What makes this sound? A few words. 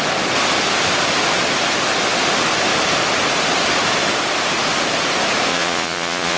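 waterfall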